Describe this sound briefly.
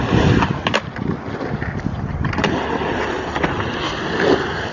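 Skateboard wheels rolling over rough concrete, with a few sharp clacks of the board along the way.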